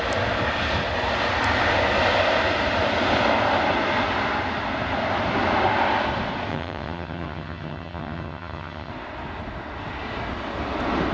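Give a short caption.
Boeing 777-300ER's GE90 jet engines roaring as the airliner slows on its landing roll-out.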